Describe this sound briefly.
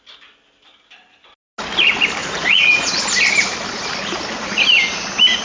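Budgerigar chirping in short, scattered calls.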